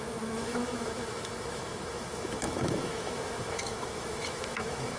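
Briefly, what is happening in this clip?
Honeybees from a disturbed colony buzzing steadily in the air around the hive.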